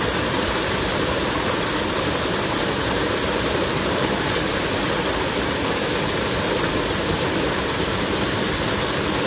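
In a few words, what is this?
waterfall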